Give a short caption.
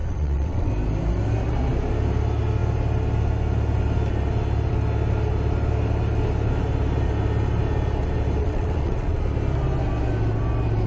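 Kubota tractor's diesel engine running steadily, heard from inside the cab while it works in the snow.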